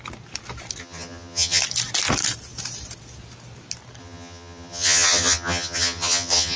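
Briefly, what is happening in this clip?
Clear plastic shrink wrap being torn and peeled off a Blu-ray case.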